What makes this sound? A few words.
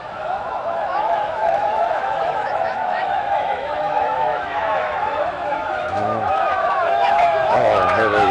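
crowd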